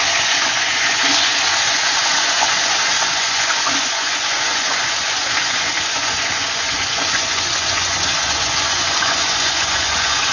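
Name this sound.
frying food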